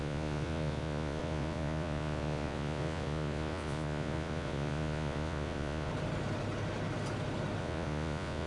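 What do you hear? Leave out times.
Vehicle ferry's engine running steadily under way, a constant low hum over a steady rushing noise.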